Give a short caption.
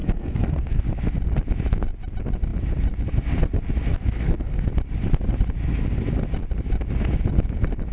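Wind buffeting the microphone on the deck of a sailing yacht at sea: a loud, continuous low rumble with a rapid, gusty flutter.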